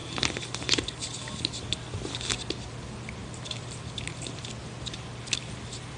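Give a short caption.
Toy poodle snapping at and crunching small dry dog treats, a scatter of faint quick clicks and crunches that come in flurries, over a steady low hum.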